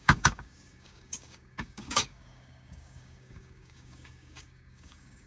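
Plastic housing of a cordless impact driver being handled and worked apart by hand: a handful of sharp clicks and knocks in the first couple of seconds, the loudest about half a second in. After that there is only a faint steady hum.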